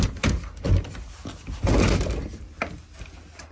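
Weathered wooden shed door being pushed shut by hand: a few wooden knocks, then a louder, longer scrape about one and a half seconds in, with faint clicks near the end.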